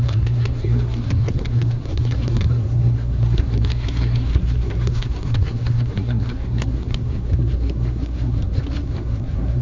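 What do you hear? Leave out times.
A steady low hum with faint, repeated scraping strokes of a gua sha tool drawn over oiled skin on a man's back.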